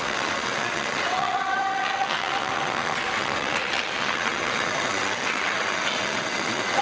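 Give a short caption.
Steady loud noise in an indoor ice hockey rink during play, with a few brief shouts from the players or spectators.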